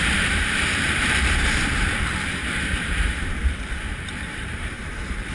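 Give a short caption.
Skis hissing and scraping over packed, tracked-up piste snow during a downhill run, with wind buffeting the microphone.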